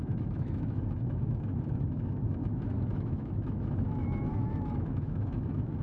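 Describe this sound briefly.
Steady road and engine rumble inside a moving car's cabin, with voices rising over it now and then and a few short beeps.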